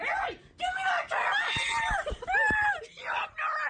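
Children screaming and yelling in several high-pitched, wavering shouts, with a couple of low thumps around the middle.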